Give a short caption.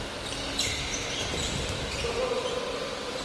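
Sneakers squeaking on a wooden sports-hall floor and a handball bouncing and being caught during a handball defence drill, with many short high squeaks and scattered sharp knocks, in a hall's echo with background voices.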